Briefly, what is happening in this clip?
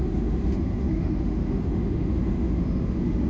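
Boeing 737-800's CFM56 jet engines heard from inside the cabin over the wing while the airliner rolls along the runway.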